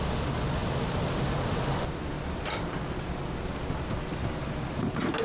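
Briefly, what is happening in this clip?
Steady sizzling hiss of skewered hot dogs deep-frying in oil, over a low kitchen hum.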